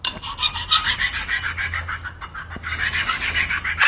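Metal body of a Lie-Nielsen rabbet block plane rubbed back and forth on a wet 1000-grit sharpening stone in quick scratchy strokes, starting a moment in, to round off its sharp corners.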